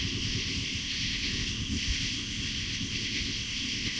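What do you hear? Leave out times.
Campfire burning: a steady, even hiss with an occasional faint crackle.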